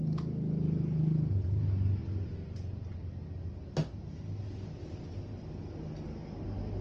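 A mains plug being handled and pushed in, giving a few sharp clicks with the loudest about three and a half seconds in, over a steady low rumble.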